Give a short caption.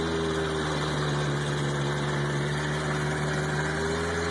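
Vehicle engine running steadily.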